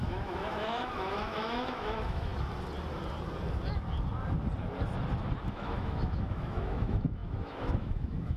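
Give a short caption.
Car engine revving hard again and again, its pitch rising and falling, with tyres screeching and spinning as the car drifts in tight donuts.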